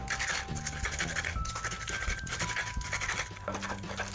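Stone pestle grinding chilies, shallots, garlic and salt against a stone mortar (ulekan on a cobek), a run of gritty scraping and crushing strokes as the ingredients are worked into a chili paste.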